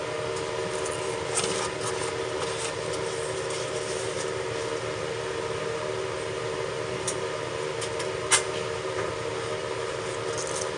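Steady hum of an electric motor running, with a few light clicks from handling a rubber sole.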